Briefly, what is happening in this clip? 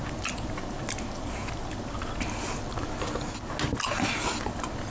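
Close-miked chewing and biting of spicy chicken adobo and rice eaten by hand, with many sharp mouth clicks and a few short crunches.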